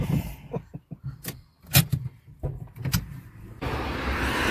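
A string of sharp clicks and knocks from handling inside a parked car, then from about four seconds in a steady rush of road traffic.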